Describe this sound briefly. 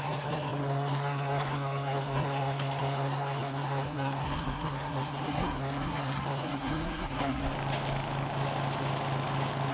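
Toro TimeMaster 30-inch push mower's Briggs & Stratton 223cc engine running steadily under load as it cuts and bags leaves.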